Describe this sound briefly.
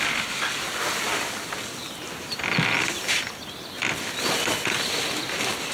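Rustling of woven plastic feed sacks and a scoop digging into chicken feed, with a few sharp knocks and clicks.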